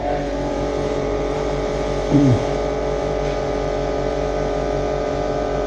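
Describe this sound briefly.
A CO2 laser machine's electrical hum.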